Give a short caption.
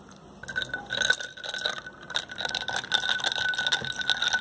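Milk poured into a tall glass of iced tea over ice cubes.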